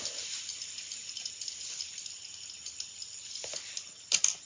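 Light-up fidget spinners spinning in the hand: a faint, steady high whir from the ball bearings that slowly fades as they lose speed, with two sharp clicks near the end.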